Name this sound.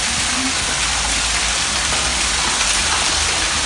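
water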